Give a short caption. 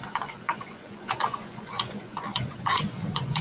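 Irregular clicking of a computer keyboard and mouse, a few clicks at a time with short gaps between.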